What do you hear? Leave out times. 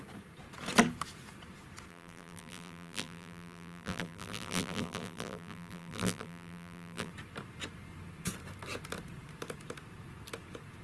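Hand-handling noise of a thin clear plastic RC car body shell and polystyrene foam spacer blocks.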